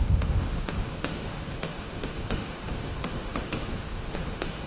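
Stylus pen clicking and tapping on a tablet screen during handwriting: short sharp clicks at uneven spacing, two or three a second, over a low room hum.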